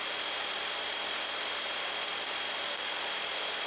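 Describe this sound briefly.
Steady hiss of an aircraft intercom audio feed, with the Citabria's engine droning faintly underneath at climb power.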